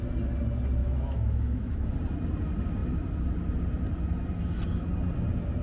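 Vaporetto water bus's engine running with a steady low rumble.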